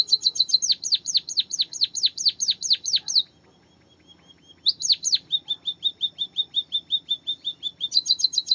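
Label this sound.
munia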